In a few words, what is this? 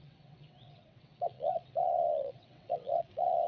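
dove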